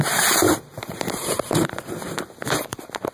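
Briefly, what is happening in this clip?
Cardboard shipping box being worked open by hand: irregular clicks, taps and scrapes on the cardboard and tape, with a few louder rasping bursts.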